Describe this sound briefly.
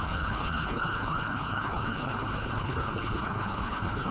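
Emergency vehicle sirens.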